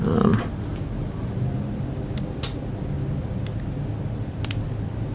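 A handful of sparse, sharp clicks and ticks from hands working rubber legs and thread on a fly-tying vise, with a brief low murmur under half a second in.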